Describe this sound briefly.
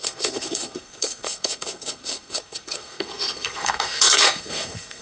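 Light metallic clinks and taps of small parts and tools being handled on a workbench.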